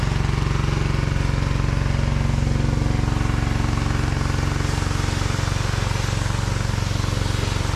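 A pressure washer running steadily, its motor and pump giving a low, even hum under the hiss of the wand's spray hitting the car's paint. The spray hiss drops away briefly near the end.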